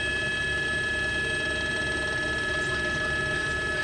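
News helicopter cabin noise: a steady turbine whine of several high tones over a low, fast, even rotor beat.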